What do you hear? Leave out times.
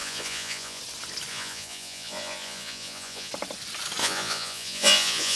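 Hands swishing cut potatoes and pumpkin-leaf stalks in water in a steel plate, with small splashes and clicks.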